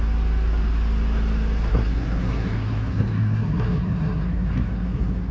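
Sailboat's engine running steadily, motoring, with a couple of light knocks about one and a half and four and a half seconds in.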